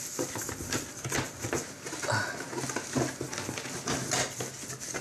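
Bubble wrap crinkling and a cardboard box rustling and knocking as they are handled, in irregular crackles and clicks, the sharpest about four seconds in.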